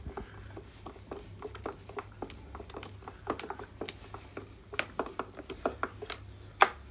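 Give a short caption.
Scattered small clicks, ticks and taps of hands working on small parts and tools during a switch and potentiometer repair on a golf trolley handle, over a low steady hum.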